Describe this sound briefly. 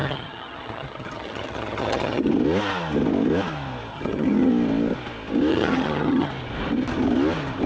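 Dirt bike engine revving up and down over and over as it is ridden along a rough trail.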